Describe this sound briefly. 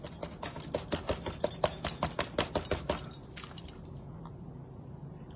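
Thin paper backing sheet of a paint inlay crinkling and scratching under the fingers as it is peeled back and worked off the paint.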